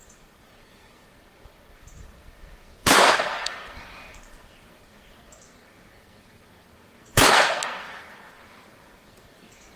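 Two 9mm pistol shots from a Canik TTI Combat, fired about four seconds apart in slow aimed fire, each followed by a short echo that fades out.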